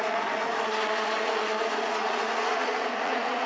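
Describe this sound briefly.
A pack of Legends race cars with Yamaha motorcycle engines racing past, many engines at high revs, their pitches rising and falling over one another.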